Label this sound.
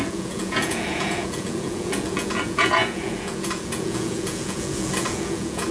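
pouring pitcher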